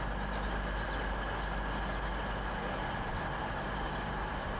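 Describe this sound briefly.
CrossCountry Voyager diesel multiple unit's underfloor diesel engines idling steadily, a constant low hum.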